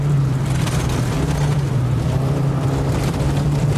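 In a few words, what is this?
car engine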